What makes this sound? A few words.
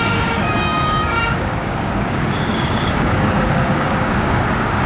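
fire truck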